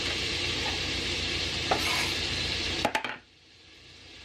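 Sausage sizzling in a cast iron skillet, with a few knife knocks on a wooden cutting board. About three seconds in, the sizzle drops away suddenly, then slowly comes back.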